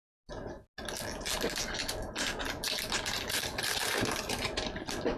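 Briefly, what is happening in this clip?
Trading card pack wrapper being torn open and crumpled by hand.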